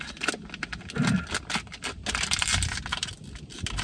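Irregular crinkling and crackling of a protein-brownie wrapper, a plastic snack packet, being pulled and twisted by hand in repeated tries to tear it open. The packet is not yet giving way.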